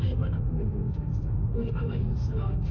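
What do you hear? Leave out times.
Steady low rumble of car road and engine noise heard from inside the cabin while driving, with voices talking over it.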